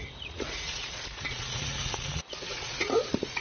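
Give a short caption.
Chicken pieces sizzling in hot oil with fried onions in a metal pot.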